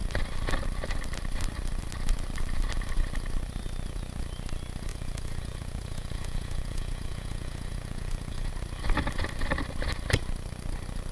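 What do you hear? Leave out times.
Bicycle rolling over a rough gravel track.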